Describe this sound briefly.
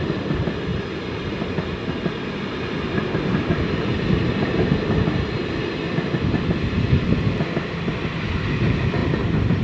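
A long intermodal container train's flat wagons rolling past at steady speed. Continuous wheel-on-rail rumble and clatter swells and eases as the wagons go by.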